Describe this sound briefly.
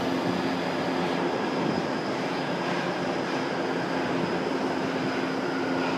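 Subway train of São Paulo Metro Line 2 standing at the platform, its equipment running with a steady hum over the loud station din.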